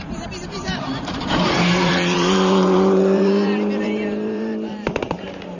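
Rally car engine held at high revs at full throttle as the car comes down a gravel stage and passes close by, its note steady for about three seconds. A few sharp cracks follow near the end, then the sound falls away.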